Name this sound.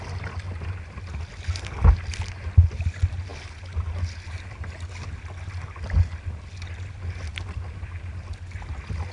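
water splashing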